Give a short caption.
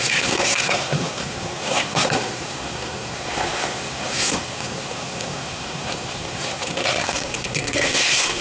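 Paper pages of a printed booklet rustling and crinkling in irregular bursts as they are turned and handled.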